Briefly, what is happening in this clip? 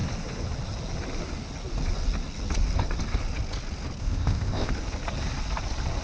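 Wind buffeting the microphone of a mountain biker's camera on a fast downhill run, over a rumble of tyres on dirt and a clatter of small knocks from the bike on rough trail. The roar swells and eases several times.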